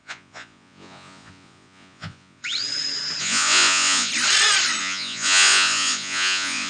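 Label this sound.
drone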